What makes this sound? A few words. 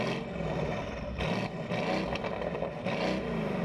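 car exhaust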